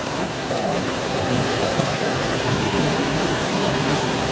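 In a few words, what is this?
rain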